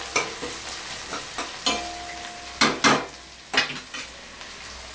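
A metal spoon stirs and scrapes through mud crab frying with onions and chillies in a stainless steel kadai, over a steady sizzle. The spoon clanks sharply against the pan about five times.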